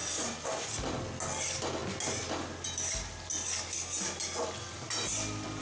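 A spatula scrapes and stirs thick masala around a metal kadai, making irregular scrapes and knocks against the pan over a light sizzle of hot oil. The spices are being fried down until the oil separates from the masala.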